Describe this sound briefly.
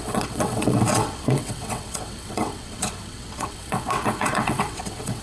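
Steel hook pick and tension wrench working in a euro cylinder lock: irregular small metallic clicks and light scrapes as the pick probes the pins.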